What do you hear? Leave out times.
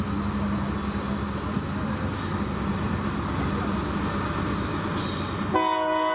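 Freight train rolling past with a thin, steady high wheel squeal.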